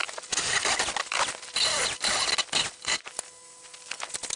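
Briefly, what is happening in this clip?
Irregular scraping, clicking and knocking of hand work on a door: tools and metal lock parts being handled and pressed into place while a keyless door lock is fitted. A faint steady hum runs underneath.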